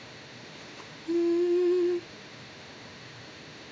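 A woman humming one steady, slightly wavering note for about a second, just over a second in.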